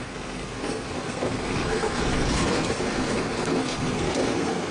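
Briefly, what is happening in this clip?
Heavy thunderstorm rain falling steadily.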